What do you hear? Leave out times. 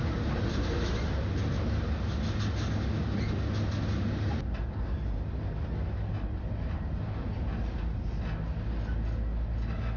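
Loud, steady running noise of a moving intermodal freight train heard from on board a well car: a deep rumble with a constant rattle and clatter of the car and wheels.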